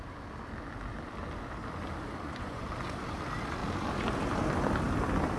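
A vehicle approaching on a wet street, its tyres hissing and growing steadily louder.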